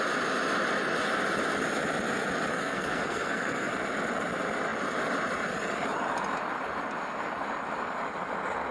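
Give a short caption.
Liquid-fuel camping stove with a built-in tank, just lit and burning with a steady, loud hiss.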